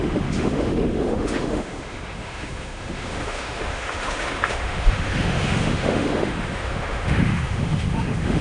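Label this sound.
wind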